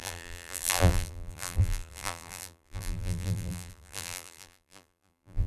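Gold foil card-pack wrapper crinkling as it is torn open and the cards are slid out, in a run of irregular bursts that stop about four and a half seconds in.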